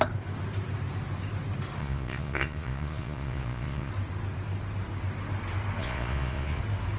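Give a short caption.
Steady low background rumble of a busy hawker stall.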